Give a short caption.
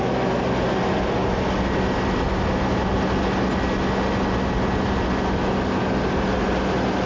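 DEUTZ-FAHR PowerLiner Climber combine harvester running while it harvests. Its engine and threshing machinery make a steady, unbroken din with several steady humming tones.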